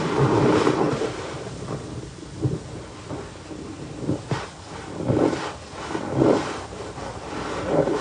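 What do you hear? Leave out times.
Soap-soaked sponges squeezed and squished by gloved hands in a basin of thick suds: wet squelching and crackling of foam.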